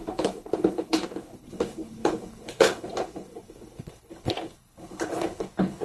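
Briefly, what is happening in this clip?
Cotton fabric being handled and shifted at a sewing machine: irregular rustles, taps and clicks as the cushion-cover layers are lined up under the presser foot.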